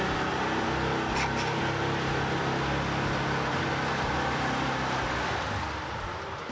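Off-road vehicle engine running steadily under load through a flooded, muddy trail, with a wide rushing noise of water and mud around it; the sound eases off about five and a half seconds in.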